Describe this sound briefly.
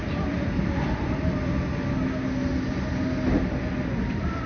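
Electric train heard from inside the car.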